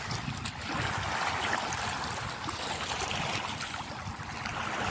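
Small sea waves lapping and trickling over the stones of a rocky shoreline in shallow water: a steady, even wash of water sound.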